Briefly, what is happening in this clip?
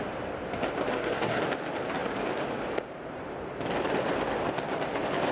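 Fireworks display going off: a dense, continuous rumble of bursts with many crackling pops.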